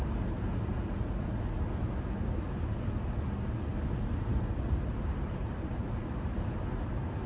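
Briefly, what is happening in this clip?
Car cruising at highway speed: a steady low rumble of tyres on the road and engine noise.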